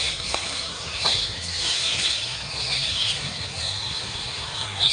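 Small birds chirping and twittering repeatedly in short, quick notes, over a steady low rumble.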